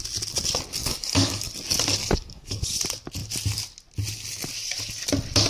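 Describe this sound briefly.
Plastic shrink-wrap crinkling and tearing as it is pulled off a DVD case, an irregular run of crackles throughout.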